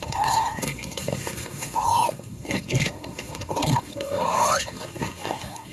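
Rhesus macaques calling: a string of short, arched coos, one sweeping upward about four and a half seconds in. A few sharp knocks are the loudest sounds, around the middle.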